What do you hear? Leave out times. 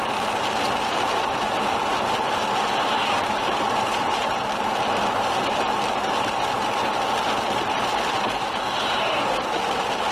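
Steady road noise of a car driving on a wet highway in rain, heard from inside the cabin: tyres hissing on wet asphalt and rain on the windscreen over a constant hum.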